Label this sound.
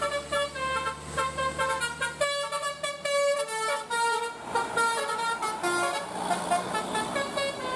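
air horn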